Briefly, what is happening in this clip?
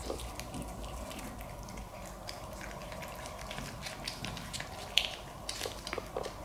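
Domestic cats meowing.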